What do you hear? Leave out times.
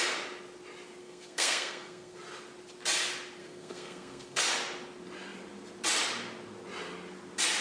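A man's sharp, forceful breaths out, one with each single-arm kettlebell swing.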